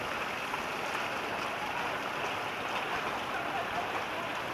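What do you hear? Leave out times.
Hot spring water of a yubatake flowing steadily over rocks and through wooden channels, a continuous rushing and splashing.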